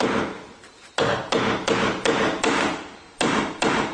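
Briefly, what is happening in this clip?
A hammer driving nails into wooden planks.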